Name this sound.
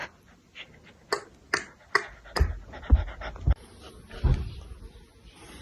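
dog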